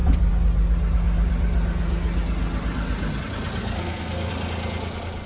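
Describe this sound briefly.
The 1994 Daihatsu Hijet truck's 660 cc three-cylinder engine idling steadily.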